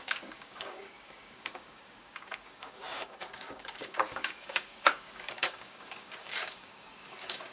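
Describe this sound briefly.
Unboxing handling noise: scattered light clicks and rustles as a coiled power cord and a plastic-wrapped video projector are handled.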